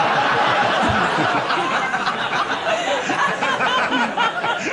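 Studio audience laughing at a punchline, loudest at first and dying down toward the end.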